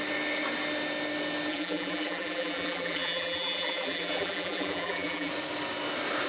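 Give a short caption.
Loud, steady whir of running workshop machinery, with several steady whining tones over a rushing noise.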